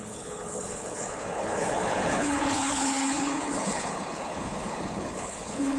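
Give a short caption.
Passenger train running through a station, its locomotive horn sounding repeatedly.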